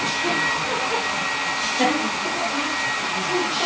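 Snare drum roll: a steady, unbroken rattle that holds at an even level throughout, the suspense roll for the flea's high dive.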